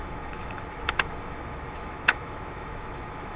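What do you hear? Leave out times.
Kitchen knife cutting Swiss chard.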